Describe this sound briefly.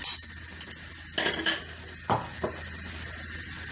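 Kitchen utensils tapping and clinking against a stainless steel pot of hot soy milk as it is stirred with a wooden spoon.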